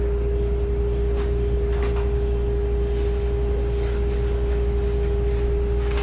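A steady low electrical hum with a clear, steady tone above it that cuts off shortly before the end, and a few faint clicks.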